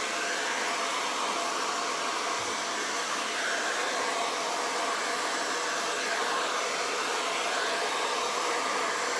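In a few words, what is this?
hair dryer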